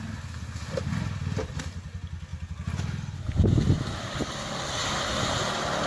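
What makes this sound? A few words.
UTV engine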